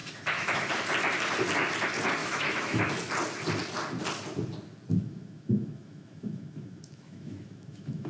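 Audience applauding for about four seconds, then dying away, followed by a few soft thumps.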